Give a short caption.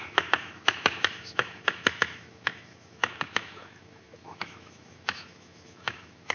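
Chalk tapping and scratching on a blackboard as words are written.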